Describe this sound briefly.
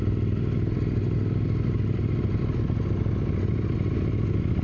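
KTM 890 Adventure R's parallel-twin engine running steadily while riding along a sand track, heard from a helmet-mounted camera.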